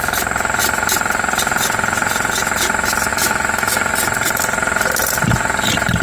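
A motor running with a steady hum and whine, with a few knocks about five and a half and six seconds in.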